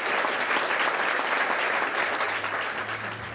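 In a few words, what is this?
applause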